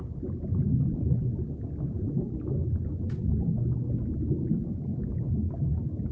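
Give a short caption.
Muffled, low, churning rumble of water moving around a submerged camera, heard through its waterproof housing.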